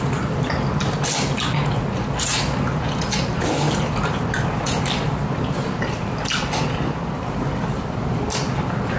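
Close-up eating sounds: cold naengmyeon noodles being sucked in and chewed, with scattered wet mouth clicks and smacks at irregular moments.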